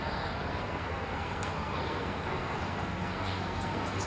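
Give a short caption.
Outdoor ambience: a steady rush of distant traffic.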